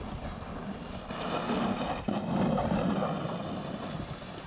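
Red plastic sled scraping and hissing over packed snow, growing louder as it comes close and then fading, with one sharp knock about two seconds in.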